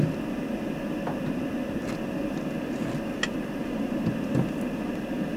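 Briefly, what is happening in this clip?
Scattered knocks and taps as things are handled inside the back of a camper van.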